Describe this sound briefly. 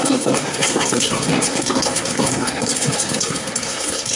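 Tap water running quietly into a stainless steel sink: a steady, uneven trickle and splash.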